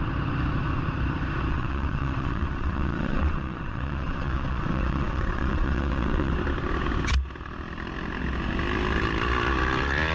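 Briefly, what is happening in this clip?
Off-road dirt bike engines running on a rough forest trail, heard from the rider's own bike, with clattering over the ground.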